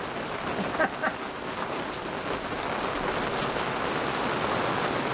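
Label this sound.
rain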